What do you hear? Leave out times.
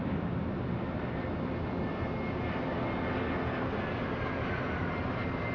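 Jet airliner engines at high power during a takeoff, a loud, steady rumble with a whine.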